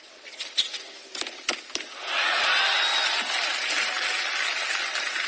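A few sharp tennis-ball strikes off rackets in a rally, then loud crowd applause and cheering as the point ends, cut off suddenly near the end.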